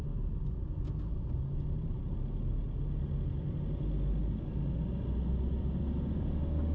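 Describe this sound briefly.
A car driving in city traffic, heard from inside the car: a steady low rumble of engine and tyre noise, the engine note drifting gently up and down.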